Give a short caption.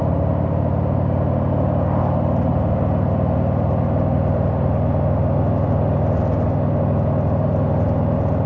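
Harley-Davidson Sport Glide's V-twin engine running steadily while riding, its exhaust note mixed with road and wind noise.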